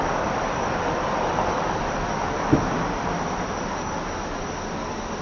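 Steady high-pitched insect trilling over a low background hum, with a single short, dull thud from a distant firework burst about two and a half seconds in and a fainter one near the end.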